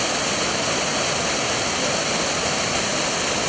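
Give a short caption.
Small snowmelt-fed mountain waterfalls pouring and splashing down a grassy slope in a steady rush of water.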